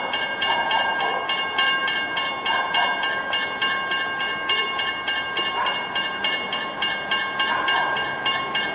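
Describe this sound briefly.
Railway level-crossing warning bell ringing in rapid, even strokes: the crossing is closed with its barriers down for an approaching train.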